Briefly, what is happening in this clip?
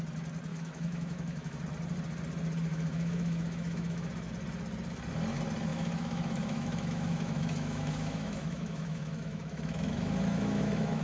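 1974 Mercury 4 hp single-cylinder two-stroke outboard running in a test barrel.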